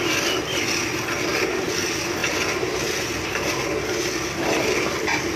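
Milk squirting in streams from a water buffalo's teats into a steel bucket under hand milking, a steady swishing into the milk already in the pail.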